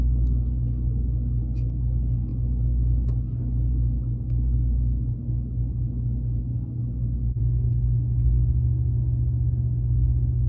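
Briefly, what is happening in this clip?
Low, steady rumble of passing trains heard through window glass.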